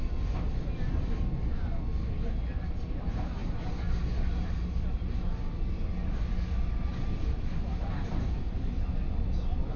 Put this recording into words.
Taichung Line, from Fengyuan Station to Taiyuan Station, Zoom H4n + Soundman OKM II